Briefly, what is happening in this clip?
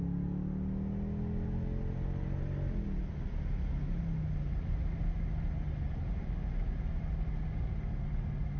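2022 Dodge Challenger R/T's 5.7-litre HEMI V8 on its stock exhaust, heard from the cabin with the windows open.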